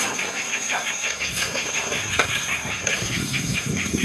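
Outdoor ambience: a rapid, even chirping, about five chirps a second, with a few gliding calls near the start and a low rumble coming in about halfway.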